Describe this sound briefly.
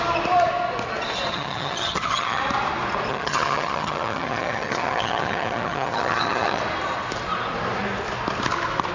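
Pickleball paddles hitting a plastic ball in rallies, sharp pops at irregular intervals, over a steady background of indistinct voices.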